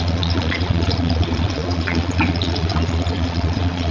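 Hot oil in a small tadka pan sizzling around mustard seeds, curry leaves and green chillies, the gas just turned off, with scattered small pops and crackles. A low steady hum runs underneath.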